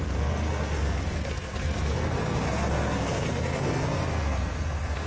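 Engine of a 4x4 Toyota Land Cruiser 70-series working through deep mud at low speed. It runs steadily, its revs pick up a little over the middle of the stretch and ease again near the end.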